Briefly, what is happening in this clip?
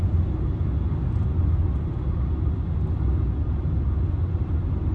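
Steady low rumble of a vehicle travelling on a highway, the road and engine noise heard from inside the cabin.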